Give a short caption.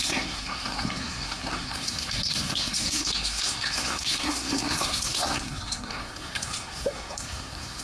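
Tap water comes on and runs steadily, splashing unevenly into a basin.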